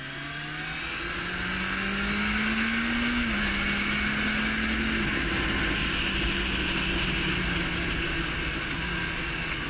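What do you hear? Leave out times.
Sport motorcycle engine running under way, heard from the bike with wind rushing over the microphone.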